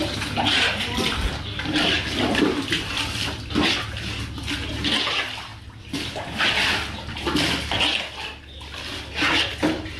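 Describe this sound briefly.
Muddy floodwater being bailed off a concrete floor by hand.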